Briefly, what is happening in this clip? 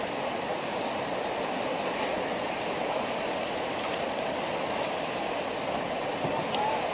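Whitewater rapids rushing in a steady, unbroken wash of river water.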